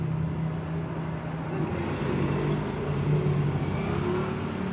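Car engine running steadily, its pitch wavering a little after about two seconds.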